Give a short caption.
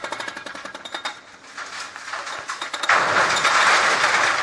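Remote-controlled hydraulic jackhammer pounding concrete in fast, continuous blows.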